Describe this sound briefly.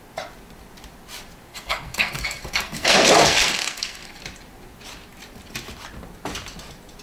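A corgi puppy moving about.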